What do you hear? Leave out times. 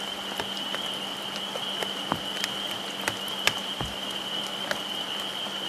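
A steady high-pitched chorus of frogs calling together, with rain falling and scattered sharp drops ticking close to the microphone. A faint low hum runs underneath.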